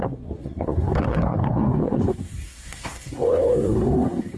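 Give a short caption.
Mountain bike riding a dirt jump line and passing close by, its tyres crackling over the dirt. The noise builds to a loud rush of tyre and wind noise as it goes past, with a high hiss. A short voiced exclamation follows.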